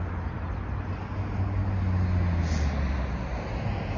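Low engine rumble with a steady deep hum, swelling over about two seconds and then easing off, with a brief hiss near the end.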